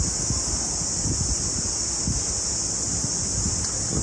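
Wind gusting on the microphone as an uneven low rumble, over a steady high-pitched drone of insects.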